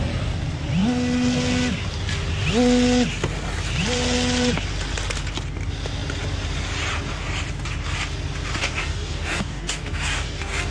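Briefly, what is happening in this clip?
Skid-steer-powered concrete line pump running under load with a steady low engine rumble.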